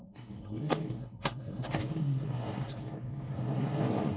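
Two sharp metallic clicks, half a second apart, of tools on engine parts. Then a motor vehicle's engine noise swells, peaks near the end, and fades.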